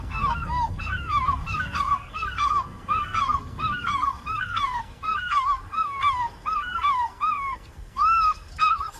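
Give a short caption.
African fish eagles calling.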